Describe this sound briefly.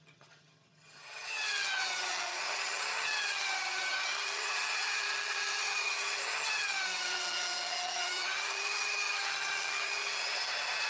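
Framing chisel paring wood from a timber housing: two runs of quick scraping strokes over a low steady hum.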